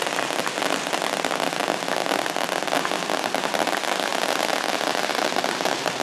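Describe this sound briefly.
Fireworks going off: a continuous dense crackling and popping from pyrotechnic fountains.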